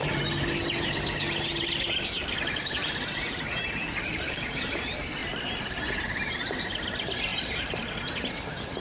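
Birdsong: many small chirps and trills, with a low steady hum fading out about one and a half seconds in and a single louder arched call near the end.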